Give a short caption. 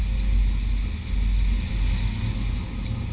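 Wind buffeting the microphone with an uneven low rumble, over a steady wash of surf on the beach.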